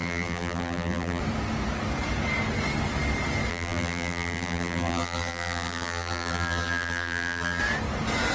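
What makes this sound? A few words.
polishing wheel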